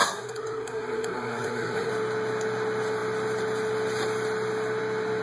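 Steady electrical hum on one pitch over a background hiss, with a brief rustle just after the start.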